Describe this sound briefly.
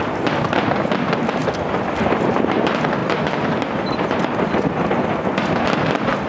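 Aerial fireworks display: a dense, continuous run of bangs and crackling from bursting shells.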